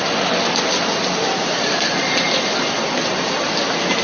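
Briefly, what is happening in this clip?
Torrential rain falling on a glazed station roof, a steady hiss, with scattered sharp drips of water leaking through and splashing onto the flooded floor.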